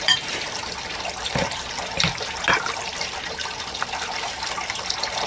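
Garden fountain trickling steadily, with a few light clicks of a spoon and fork against a ceramic bowl.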